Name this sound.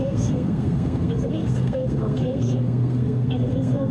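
turboprop engine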